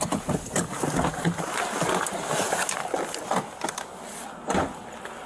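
Handling noise from a chest-worn Axon Body 3 camera as an officer climbs out of a patrol car: irregular knocks, clicks and clothing rustle, with the car door opening.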